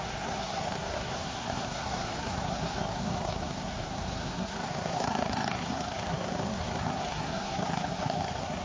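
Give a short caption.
Bell 429 twin-turbine helicopter hovering low, its rotor and turbines running steadily, the sound swelling and easing slightly as it holds position.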